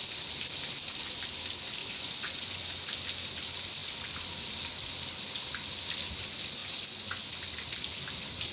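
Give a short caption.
Car wash water spray pelting steadily, a constant hiss scattered with spattering drips.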